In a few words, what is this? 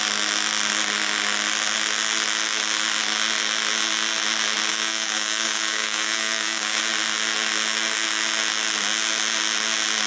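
model engine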